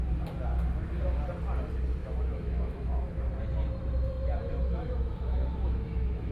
Beitou Park, Taipei City - Night in the park
Old people playing chess, Behind the traffic noise, Sony PCM D50 + Soundman OKM II